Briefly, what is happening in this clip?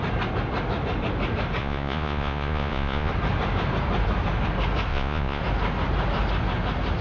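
Victorian Railways R class steam locomotive R707 approaching with its train, exhaust beating in a quick, even rhythm over a heavy low rumble.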